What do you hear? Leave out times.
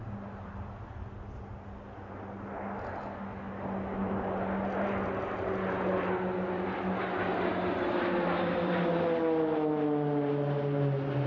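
Formation of Pilatus PC-9/A turboprop trainers flying overhead, a steady propeller drone.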